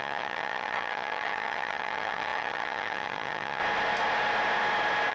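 Machine-tool spindle running steadily with a boring head, with a steady whine over even mechanical noise, while it bores a bushing pressed into an LT230 transfer-case housing out to finished size under hand feed. A brief faint tick about four seconds in.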